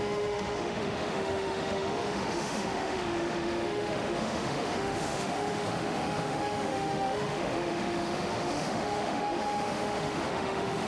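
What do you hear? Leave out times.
Go-kart engines running around an indoor track, a steady loud drone with a held engine note that steps up and down in pitch as the karts speed up and slow.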